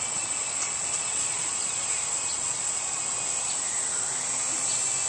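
Outdoor background of insects droning steadily at a high pitch, with a few faint bird chirps and a light click right at the start.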